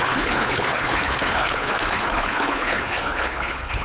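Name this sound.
applause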